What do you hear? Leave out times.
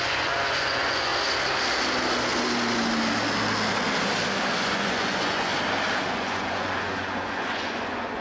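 Airbus A400M Atlas's four Europrop TP400 turboprops at take-off power.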